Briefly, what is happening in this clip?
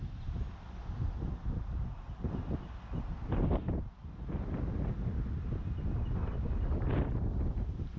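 Wind buffeting the microphone: a loud low rumble that swells and dips.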